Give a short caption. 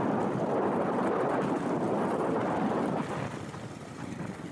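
Wind rushing over the microphone of a moving vehicle, a steady rough noise that swells and fades in gusts.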